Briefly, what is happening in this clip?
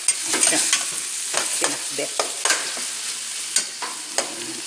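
A metal spoon stirring chunks of fried pork belly and tomatoes in a stainless steel pot, clinking and scraping against the pot in irregular sharp clicks, over a faint sizzle from the pan.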